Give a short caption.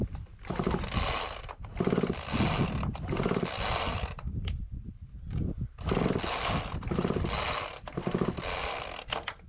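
Homelite Super 2 chainsaw's recoil starter pulled repeatedly.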